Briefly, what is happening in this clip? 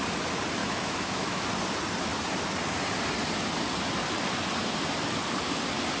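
Mountain stream and waterfall rushing steadily, an even hiss of running water.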